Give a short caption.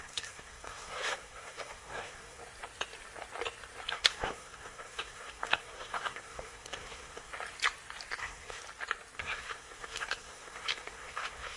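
Close-up eating sounds: crunchy bites and chewing of rice with a crisp fried topping, eaten by hand, in dense, irregular crackling crunches.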